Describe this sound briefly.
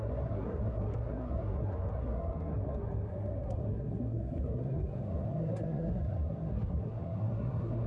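A car being driven, with steady road rumble and the engine's hum.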